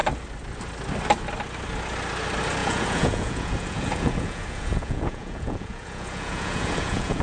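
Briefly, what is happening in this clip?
Small forklift's engine running, its pitch rising and falling a few times as it revs, with scattered knocks and clanks.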